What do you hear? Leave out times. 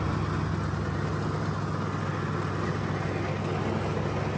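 Zero-turn riding mower's engine running steadily.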